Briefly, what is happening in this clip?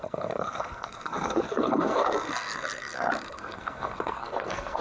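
Water splashing and sloshing from a hooked trout thrashing at the surface as it is played in toward a landing net in the shallows.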